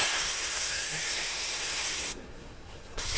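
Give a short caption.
Transmission oil dripping and trickling from the exposed automatic-transmission valve body with its pan removed.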